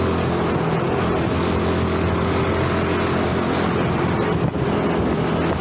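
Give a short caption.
Yamaha underbone motorcycle's small single-cylinder engine running steadily under way.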